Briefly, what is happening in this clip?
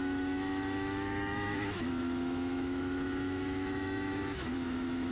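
Kawasaki Ninja 400's parallel-twin engine at race revs: the pitch climbs under throttle and drops in a step at each of several upshifts.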